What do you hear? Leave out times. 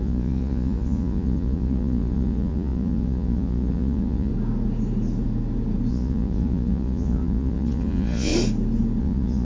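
Steady low background hum in an otherwise wordless stretch.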